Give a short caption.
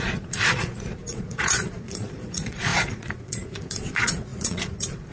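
Fingers rolling a batter-coated vegetable cutlet through biscuit crumbs on a stainless steel plate.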